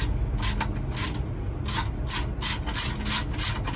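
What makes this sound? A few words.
ratchet wrench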